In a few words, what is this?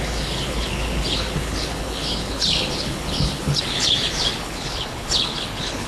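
birds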